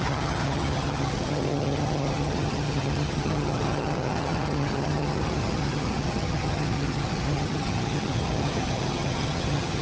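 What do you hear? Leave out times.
A steady roar of running machinery, even and unbroken.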